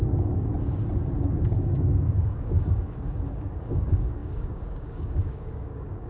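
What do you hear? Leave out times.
Road and engine noise heard inside a car's cabin at expressway speed.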